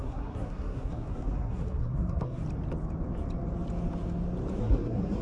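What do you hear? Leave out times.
Wind rumbling on the microphone over water lapping around a kayak.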